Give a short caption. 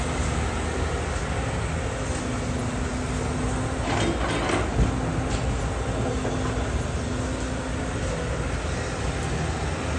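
Caterpillar hydraulic excavator running steadily under load, its diesel engine rumbling with a wavering hydraulic whine as it digs soil and swings it into a dump truck.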